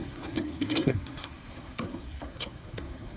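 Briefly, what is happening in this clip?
Scattered light clicks and taps of a screwdriver and stiff wire being worked into a circuit breaker's terminal lug, over a faint steady hum.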